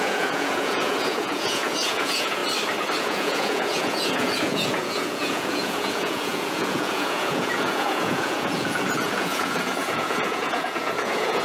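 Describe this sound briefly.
A passenger train passing close by on the station tracks, its wheels clattering over the rail joints. The rush of noise sets in abruptly and stays loud for the whole pass.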